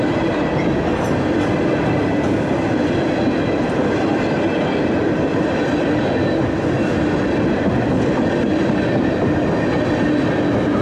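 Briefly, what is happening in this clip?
A CSX coal train's open-top hopper cars rolling past close by. Their steel wheels make a loud, steady running noise on the rails.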